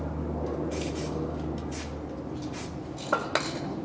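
Several short hisses of an aerosol can spraying the exhaust-flange studs, with two sharp metal clinks of a tool close together about three and a half seconds in, over a low steady hum.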